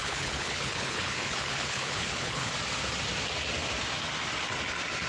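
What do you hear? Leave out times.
Several O-gauge electric toy trains running on three-rail tubular track, a model steam locomotive passing close by: a steady noise of electric motors and metal wheels rolling on metal rails.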